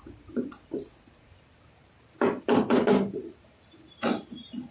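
Knocks and clatter of plastic oil bottles and a fuel jug being handled while two-stroke oil is measured into gasoline, loudest in a quick run of several knocks about halfway through. A short high chirp repeats about once a second behind it.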